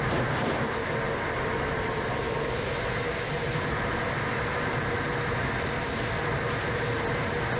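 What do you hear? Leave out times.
Su-25 attack jet in flight, heard from the cockpit: steady jet engine and airflow noise with a low steady whine.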